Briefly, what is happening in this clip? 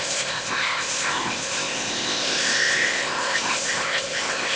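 High-pressure washer jet spraying water onto a scooter's plastic body panels: a steady hiss of spray over the washer's motor hum.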